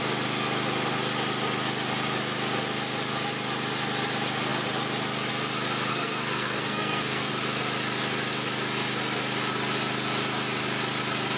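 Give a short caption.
Evolution EVO system's 6.5 hp petrol engine running steadily, driving the pressure washer while its lance sprays a water jet onto paving slabs with a steady hiss.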